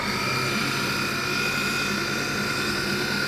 Köln - office, shredder
shreddering of accidentally printed computer security related paper copies.